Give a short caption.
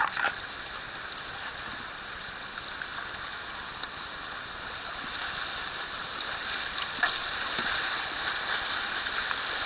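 Whitewater rapids rushing and splashing around a kayak.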